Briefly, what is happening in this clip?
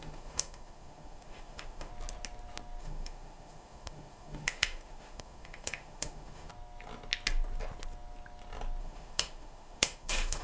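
Scattered small clicks and metal clinks of a stainless steel watch bracelet being worked off a watch case by hand at the lugs, the links rattling.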